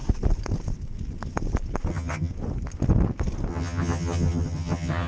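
Mountain bike descending a rough, wet dirt trail at speed: heavy wind noise on the microphone, with a rapid, uneven rattle of clicks and knocks as the bike jolts over the ground. The low rumble drops away about four and a half seconds in.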